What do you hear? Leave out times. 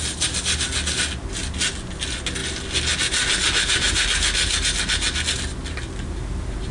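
Soft-bristle brush scrubbing metal safety-razor parts in soapy water: faint bristle-scrubbing strokes in short bouts.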